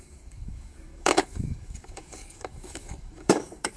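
Scattered sharp knocks and clunks of tools and gear being handled and set down. The loudest comes about a second in, another about three and a half seconds in.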